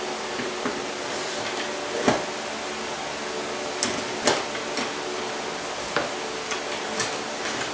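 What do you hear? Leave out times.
Scattered clicks and knocks of hand tools being handled and set down on a workbench.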